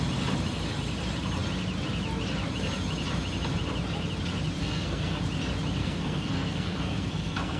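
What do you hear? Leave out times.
Large diesel engine of a crawler crane running steadily at idle, a constant low hum. A repeating high-pitched chirp runs over it.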